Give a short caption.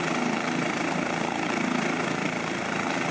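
Bell JetRanger turbine helicopter running on the ground, a steady turbine whine with a high whistle over the rotor's drone.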